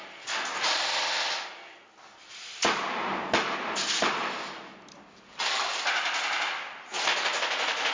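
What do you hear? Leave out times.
Airsoft rifles firing on full auto: loud rapid clatter in a dozen or so bursts with short gaps between.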